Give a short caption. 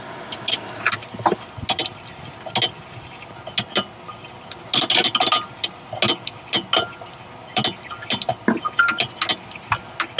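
A cooking spoon stirring and scraping a roux that is browning in a stainless steel pot.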